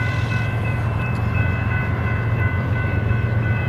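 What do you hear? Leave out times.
Approaching BNSF diesel freight locomotive sounding its horn in the grade-crossing pattern.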